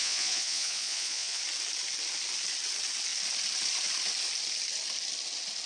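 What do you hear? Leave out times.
Small waterfall pouring off a rock ledge into a shallow stony pool: a loud, steady rush and splash of falling water.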